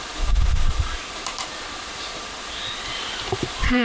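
A few computer mouse clicks, some spaced out and a couple close together near the end, with a low thump about half a second in.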